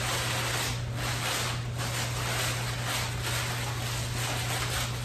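Plastic bags rustling and crinkling in the hands: a black garbage bag and its silver zip-top toilet-liner bag being handled and pulled apart. A low steady hum runs underneath.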